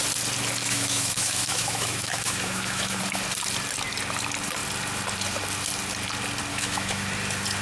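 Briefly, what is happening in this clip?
Rhodesian Ridgebacks picking gooseberries off a thorny bush and chewing them, with many small wet crunching clicks and leaves rustling. A low steady hum runs underneath.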